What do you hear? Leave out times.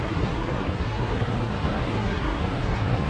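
Steady rushing of white water churning in the river below a concrete arch dam, mixed with wind on the microphone.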